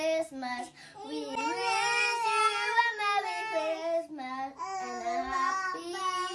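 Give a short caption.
A young girl singing into a toy microphone, holding high notes and sliding between them.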